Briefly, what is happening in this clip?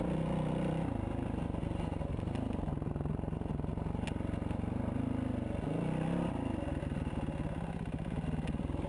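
Dirt bike engine running hard under throttle.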